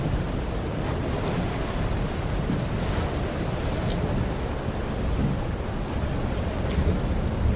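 Continuous rushing water ambience with a deep rumble underneath and a few faint ticks.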